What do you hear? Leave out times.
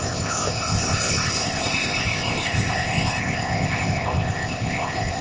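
Swollen floodwater rushing through a creek and a flooded waterfall cascading over rock ledges: a steady, even rush of water, with faint thin high tones running through it.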